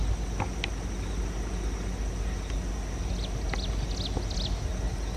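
Early-morning outdoor ambience: birds giving a handful of short falling chirps, most of them in the second half, over a steady high insect drone and a steady low rumble.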